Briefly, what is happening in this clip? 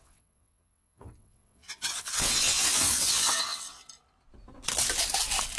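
Three separate bursts of crushing under a car tyre, with gaps between them. First a clear jar packed with small beads cracks and the beads spill and scatter, with glassy clinking.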